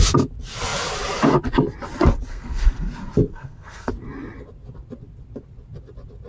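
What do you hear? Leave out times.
Colored pencil scratching across paper in several quick shading strokes, with the sheet and hands rubbing on the desk.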